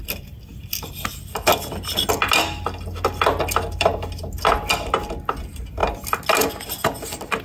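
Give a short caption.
Irregular small metal clicks and clinks as a finned regulator rectifier is set against a steel mounting bracket and its bolt is threaded in by hand.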